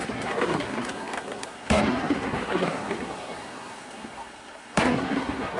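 Aerial firework shells bursting: three heavy booms, right at the start, about two seconds in and about five seconds in, each rolling away in a long echo.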